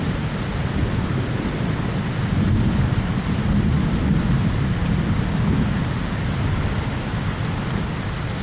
Rue de la Capitale, Marseille, France - Marseille - Quartier du Roucas Blanc - 1 heure d'orage en résumé en quelques minutes.
Marseille - Quartier du Roucas Blanc
Cette nuit, la Bonne Mère s'illumine au rythme des éclairs.
1 heure d'orage en résumé en quelques minutes.
Zoom F3 + Neuman KM184